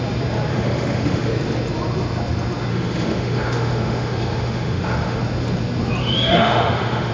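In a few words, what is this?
horse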